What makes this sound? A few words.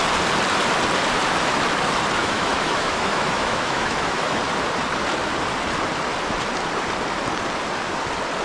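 stream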